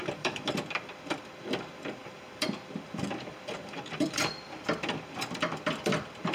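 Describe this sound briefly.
A new window regulator for a 2005 Ford F150's driver door, metal rails with its motor attached, clicking, clanking and rattling against the door's inner sheet metal as it is worked into the door cavity, in irregular knocks with a few louder ones.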